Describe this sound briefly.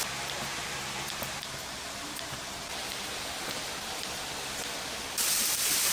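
Food sizzling and crackling in hot oil in a snack-shop kitchen, over a steady low hum.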